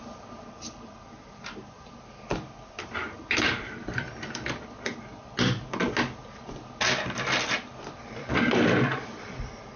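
Plastic K'nex rods and connectors clicking and clacking as they are handled, snapped together and set down on a wooden table: irregular small clicks, one sharp snap a little past halfway, and a longer clatter near the end.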